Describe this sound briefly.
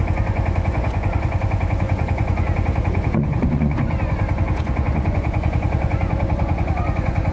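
A fishing boat's engine running steadily at idle, with a fast, even beat that does not change.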